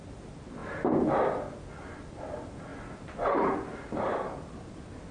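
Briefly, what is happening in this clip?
Hard, forceful breathing of a man working a 28 kg kettlebell through one-arm long cycle.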